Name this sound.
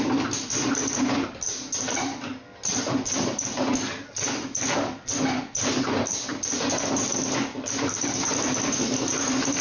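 motion seat rig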